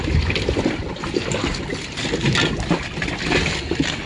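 Water lapping against a sailboat's hull, with scattered small clicks.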